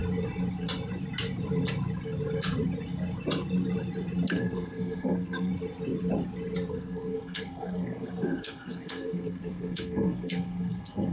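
Close-miked chewing and lip-smacking while eating grilled fish and rice by hand: sharp wet mouth clicks, irregular, about one or two a second, over a steady low hum.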